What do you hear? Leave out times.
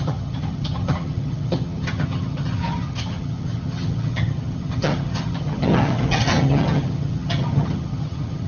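Irregular light clicks and taps.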